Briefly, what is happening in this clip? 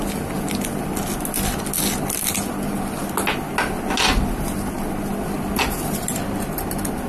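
Scattered small clicks and taps of spinning-reel spool and drag-stack parts being handled and fitted during reassembly. A steady faint hum runs underneath.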